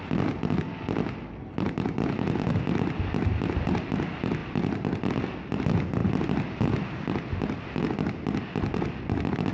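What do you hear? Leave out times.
Aerial fireworks bursting in a rapid, unbroken barrage of bangs.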